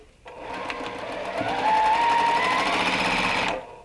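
Juki sewing machine stitching a seam through pieced fabric. Its motor whine rises as it speeds up, then runs steadily with rapid needle strokes, and stops shortly before the end.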